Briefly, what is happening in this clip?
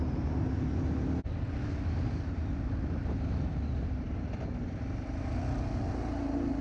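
Engine and road noise of a vehicle driving a winding mountain road, heard from the camera mounted on it; the engine note rises and falls as the vehicle speeds up and slows through the bends.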